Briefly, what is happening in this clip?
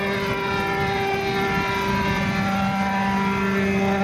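Zenoah 26 two-stroke petrol engine and rotor of a 1:4 scale radio-controlled Bell 47G model helicopter in flight: a steady, loud buzzing drone.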